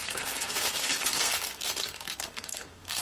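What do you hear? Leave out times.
Crumpled aluminium foil crinkling as it is lifted and handled.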